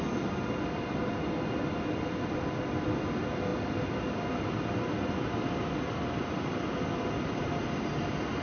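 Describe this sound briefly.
A double ICE 3 high-speed electric train rolling slowly out of the station: a steady rolling rumble of the wheels with several steady tones from its electric drive, and a light wheel squeal.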